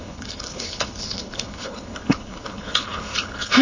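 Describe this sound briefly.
Close-miked eating of fried chicken: wet smacking, sucking and chewing as meat is pulled off the bone.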